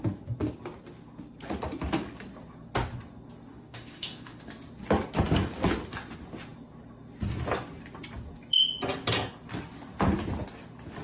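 Plastic bottles of household cleaners being set into a cardboard box: irregular knocks and clunks of plastic on cardboard and bottle against bottle. A sharp click with a brief squeak about eight and a half seconds in is the loudest.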